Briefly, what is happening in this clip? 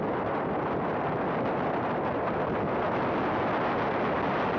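Steady rush of wind and road noise on a race car's onboard camera at track speed, dense with no clear engine note.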